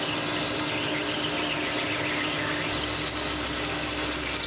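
Metal lathe turning a billet triple-clamp part under coolant: a steady machine hum under a constant hiss of the cut and the coolant spray, with a deeper hum coming in about three seconds in.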